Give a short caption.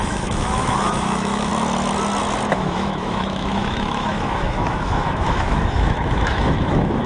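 Steady wind rushing over the microphone of a camera mounted on a rider of a road bike at racing speed, mixed with tyre noise on asphalt.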